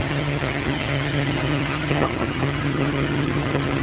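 Motor vehicle engine running at a steady speed, a constant low hum, with a couple of brief knocks about two seconds in.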